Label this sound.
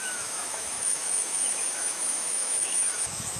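insects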